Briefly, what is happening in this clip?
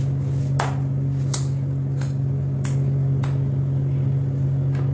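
A steady low mechanical hum.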